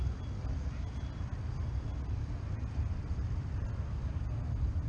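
Low, steady rumble of motorcycle engines running.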